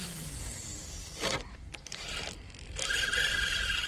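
A spinning reel just after a cast: a falling whir at the start, then a sharp click about one and a half seconds in. From about three seconds in, a steady gear whine as the handle is cranked to retrieve the lure.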